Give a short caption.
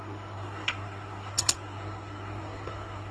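Close-miked chewing of sushi.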